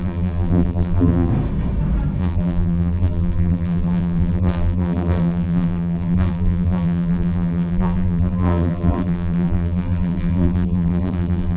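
Passenger train running along the track, heard from inside the coach: a steady low rumble with scattered sharp wheel clacks over the rails.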